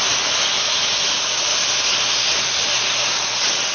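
Raw strips of duck breast sizzling in a hot pan with stir-fried carrots and mushrooms, a steady frying hiss as the meat starts to sear.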